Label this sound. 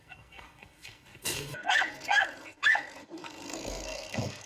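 dog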